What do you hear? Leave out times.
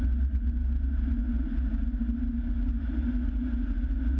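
Vehicle driving along an unsealed sandy track: a steady, unchanging low rumble.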